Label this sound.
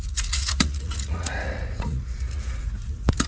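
hand tools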